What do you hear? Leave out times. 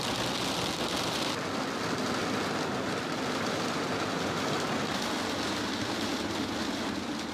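Heavy rain pelting a sailboat, a steady hiss.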